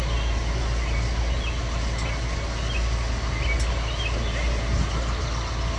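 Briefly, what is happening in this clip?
Steady low rumble of an approaching LIRR diesel locomotive, still far down the track, with birds chirping now and then.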